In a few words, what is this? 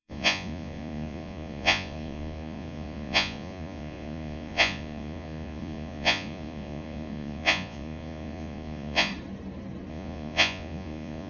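metronome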